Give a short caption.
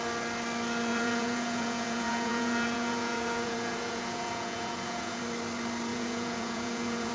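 Techno HDS CNC router's spindle whining steadily while a 2.5-inch fly cutter resurfaces the spoilboard, its tone swelling louder and easing back several times as the cutter travels across the board.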